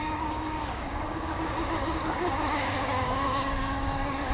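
A steady motor hum with a slightly wavering pitch over a low rumble, with a brief low bump near the end.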